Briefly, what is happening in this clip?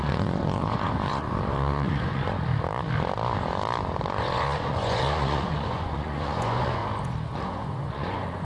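Small children's dirt bike engine revving up and down as it rides around a sandy track, its pitch rising and falling continuously.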